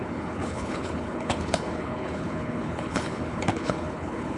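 Tarot cards being handled: a few scattered soft clicks and taps as cards are slid off the deck and laid down on a pile on the table.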